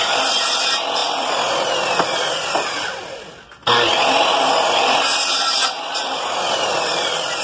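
Electric power saw cutting through bamboo pole, run twice. Each run starts abruptly, and its whine falls as the blade slows.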